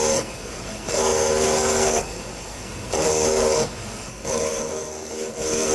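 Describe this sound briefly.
Handheld engraving drill with a fine burr grinding into an optical crystal glass bottle.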